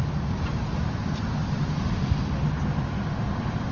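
Steady low diesel engine rumble with a constant hum, a fire engine running its pump to feed the hose stream.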